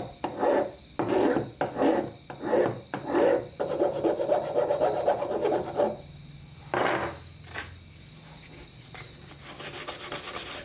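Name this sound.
wood scraper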